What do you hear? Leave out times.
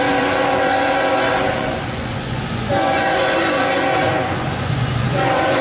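Horn of the lead locomotive on an approaching CSX double-stack intermodal freight train, sounding three long blasts for a grade crossing.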